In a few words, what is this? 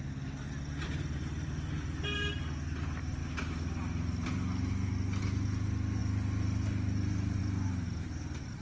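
vehicle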